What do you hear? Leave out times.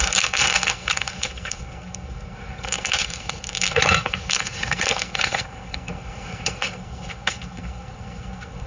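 Pokémon trading cards being handled.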